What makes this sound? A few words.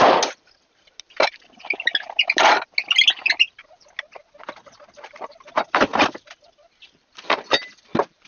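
wood lathe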